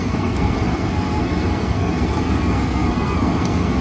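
Steady low rumble of a 1995 Cadillac Fleetwood Brougham running, heard from inside the cabin, with a few faint clicks.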